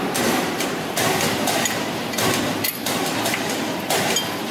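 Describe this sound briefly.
Factory workshop noise: a steady mechanical din with frequent sharp metallic knocks and clanks of tools on steel.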